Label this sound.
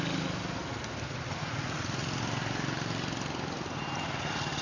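vehicle engine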